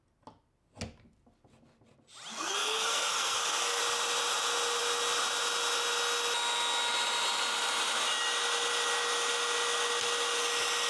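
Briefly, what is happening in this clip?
Makita 18V cordless trim router spinning up and routing into an MDF board with a steady high whine over the noise of the cut.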